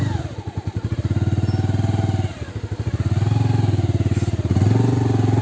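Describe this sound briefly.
Motorcycle engine running under load on a rough off-road track, its revs rising and falling in several swells as the throttle is opened and eased.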